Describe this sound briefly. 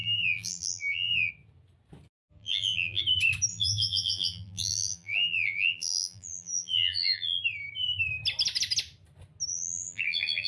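Brown-chested jungle flycatcher singing: quick, varied phrases of high chirps, trills and short whistles, broken by brief pauses.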